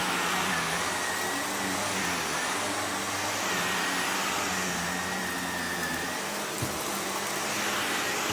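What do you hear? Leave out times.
Shark upright vacuum cleaner running steadily as it is pushed over a rug, its high motor whine wavering with the strokes. There are a few short knocks.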